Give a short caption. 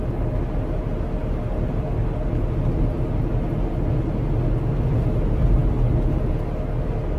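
Trabant 601's two-cylinder two-stroke engine running steadily while the car drives along, heard from inside the cabin over low road rumble.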